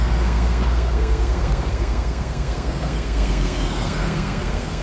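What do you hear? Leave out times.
Steady low rumble of heavy machinery engines at a construction site, where a crawler crane is holding up a tall rebar cage.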